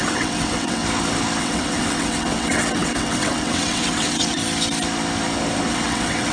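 Titan pressure washer running steadily, its motor and pump humming under the hiss of the water jet spraying onto a plastic sun lounger.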